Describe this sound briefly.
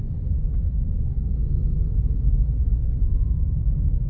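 Steady low rumble of a car's engine and tyres heard from inside the moving car's cabin.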